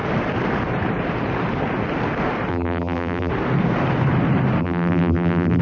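Studio audience applauding, a dense steady clatter of many hands that swells slightly near the end.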